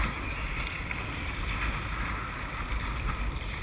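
Steady, muffled wind and water noise with a low rumble, picked up by a GoPro on a towable tube bobbing on the sea.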